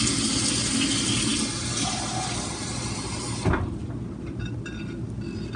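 Hot water being poured into a paper cup of instant ramen: a steady splashing stream that stops sharply a little past halfway, with a single knock.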